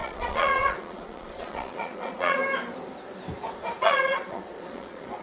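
A cat meowing over and over, one short call about every two seconds.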